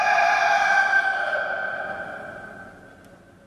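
A rooster crowing once: a single long crow that starts suddenly, then rings on in the church's echo and fades away over about three seconds.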